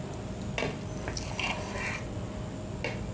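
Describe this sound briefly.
A steel kitchen knife tapping and scraping against a plate as soft homemade paneer is cut into cubes: scattered light clicks, about ten in all, over a faint steady hum.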